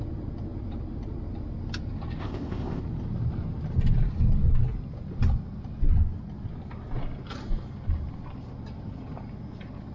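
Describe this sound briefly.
Cab noise inside a Mercedes-Benz van: a steady low road and engine rumble that fades as the van slows.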